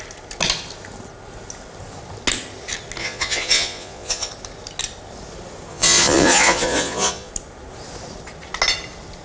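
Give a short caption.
A metal pasta server clinking and scraping against an enamelled pot and a serving plate as pasta with clams is lifted out and plated. There are scattered clinks.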